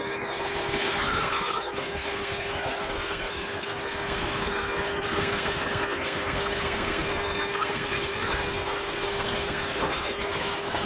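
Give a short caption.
Abrasive waterjet cutting stream hissing steadily as it cuts through a pyrite-bearing rock, with water churning in the catch tank and a steady tone underneath.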